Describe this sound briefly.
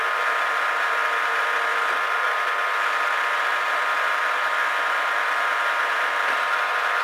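Warco Major GH geared-head mill-drill running steadily with an even whine, several steady tones at once, while a twist drill bores down through a clamped metal plate.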